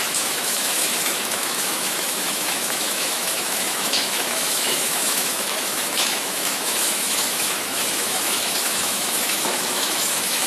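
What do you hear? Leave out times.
Steady rain falling: an even, unbroken hiss, brightest in the high end, with scattered sharper drop ticks.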